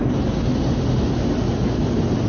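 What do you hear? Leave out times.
Siemens Desiro HC electric multiple unit (Rhein-Ruhr-Express) pulling out of a station, a steady low rumble with a hum.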